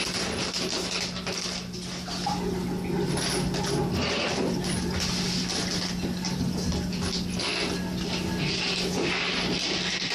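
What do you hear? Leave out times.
Small metal Meccano parts (nuts, bolts and pieces) clinking and rattling as they are handled in a clear plastic bag and dropped into a plastic parts tray, with the bag crinkling. It comes in irregular bursts over a steady low hum.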